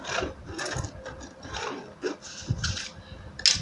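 A pen drawn repeatedly along a ruler on PVC leather bag fabric, marking a straight line: a series of short scratching strokes.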